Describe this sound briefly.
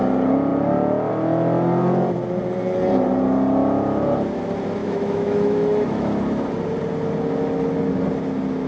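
Holden SS V8 engine heard from inside the cabin, driven hard on track: the engine note climbs as it accelerates and drops back at each gear change or lift for a corner, over and over.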